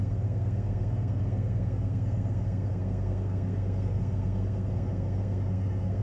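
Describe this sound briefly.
Crane truck engine running steadily, powering the knuckleboom crane's hydraulics, with a strong low hum throughout.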